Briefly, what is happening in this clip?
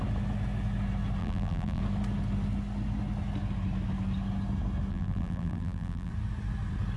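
Heavy diesel engines of earthmoving machinery running.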